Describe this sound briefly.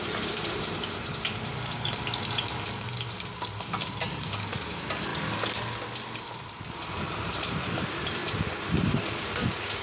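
Chopped red onion sizzling and crackling in hot oil in a stainless steel pot, while a wooden spatula stirs it against the pot.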